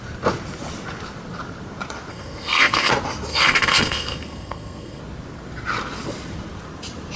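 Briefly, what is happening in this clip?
Pages of a thick photobook turned by hand. Stiff paper rustles.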